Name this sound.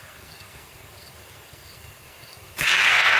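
rifle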